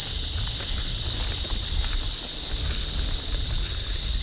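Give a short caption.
Cicadas droning in a steady, high-pitched chorus over the low rumble of wind and a mountain bike's tyres rolling down a dry dirt trail.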